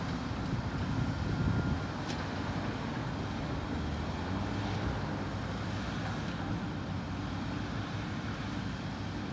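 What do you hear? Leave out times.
Caterpillar 325C hydraulic excavator's diesel engine running steadily under working load as it swings and moves its bucket. A few sharp clanks sound over the engine.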